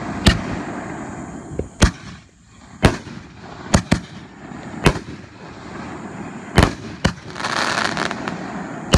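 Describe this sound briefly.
Consumer aerial fireworks bursting overhead.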